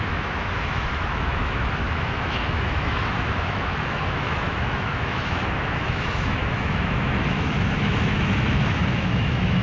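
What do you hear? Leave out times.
Boeing 747 freighter's four jet engines at take-off power: a loud, steady rumble with a high whine as it rolls and lifts off.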